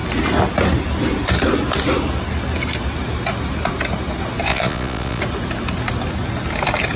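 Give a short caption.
Scattered clicks and knocks of a screwdriver and hands on the plastic case of a Canon SELPHY CP1300 photo printer as its bottom screws are undone and the printer is shifted about, with a steady low hum underneath.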